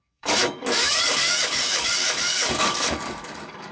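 Electric starter cranking the cold diesel engine of a Craftsman GT6000 garden tractor: a short crank about half a second in, then a longer one that fades near the end. It is a cold start at −6 with the glow plug preheated and the engine not plugged in.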